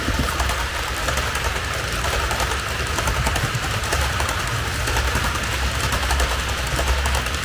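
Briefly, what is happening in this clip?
Märklin H0 model train running on the layout's track: a steady rattling hiss over a low motor hum.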